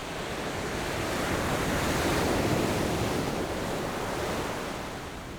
Sound of the waves
Zoom H6 MS+ Rode NT4